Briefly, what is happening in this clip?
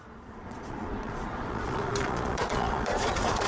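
Plastic clicks and clatter as the hose wand of a Hoover upright vacuum is pulled off its socket and the unplugged machine is handled.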